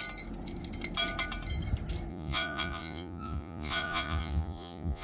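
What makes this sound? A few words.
chime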